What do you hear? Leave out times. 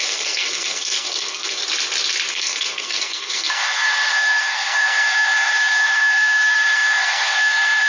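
Water from a handheld shower running in a bathtub as a kitten is washed, a steady hiss of spray.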